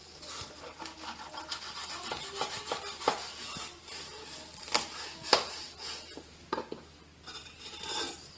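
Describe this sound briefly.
A blunt knife sawing and scraping through a flathead's flesh along the backbone.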